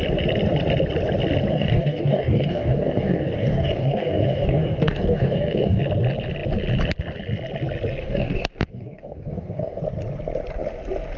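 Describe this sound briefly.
Underwater sound heard through a camera's waterproof housing.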